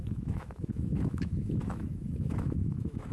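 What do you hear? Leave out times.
Footsteps crunching on a gravel mountain track, over an uneven low rumble of wind on the microphone.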